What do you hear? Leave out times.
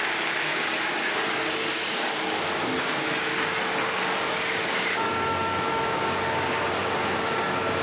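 Large industrial wood chipper running steadily with a loud mechanical hum, its chain-slat infeed conveyor moving.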